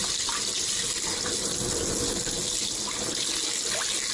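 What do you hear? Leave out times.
Water pouring and splashing steadily into a plastic tub, filling it around a submerged stainless steel actuator.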